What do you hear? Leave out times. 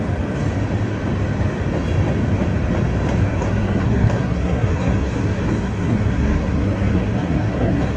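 CSX phosphate train's open-top hopper cars rolling past on the rails: steel wheels running steadily, with rapid clicking and clacking over the rail joints.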